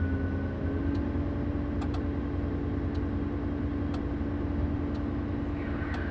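Komatsu HM-300 articulated dump truck's six-cylinder diesel engine held at steady raised revs, heard inside the cab, while it drives the hydraulics hoisting the loaded dump body. Faint, irregular ticks are heard over the steady drone.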